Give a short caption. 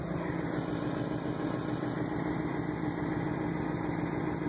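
1990 Mazda Miata's 1.6-litre four-cylinder engine idling steadily just under 1000 rpm. The owner calls it a rough idle with the whole car rocking, and wonders whether it is a crankshaft problem.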